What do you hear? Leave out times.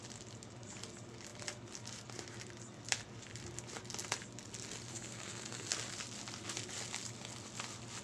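Bubble wrap and plastic packaging crinkling and crackling as it is cut with scissors and pulled apart.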